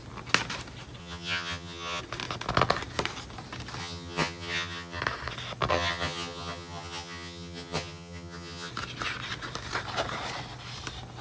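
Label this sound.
book pages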